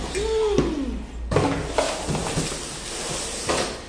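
Cardboard scraping and rustling as a cordless grass trimmer's aluminium shaft and motor unit are lifted out of their shipping box, with a brief squeak near the start and a few knocks.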